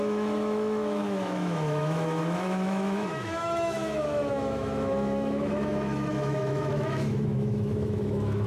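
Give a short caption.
Suzuki drag bike's four-cylinder engine held at high revs through a burnout.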